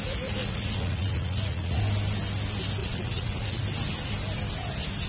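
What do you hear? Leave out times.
Insects chirring in a steady, high-pitched drone.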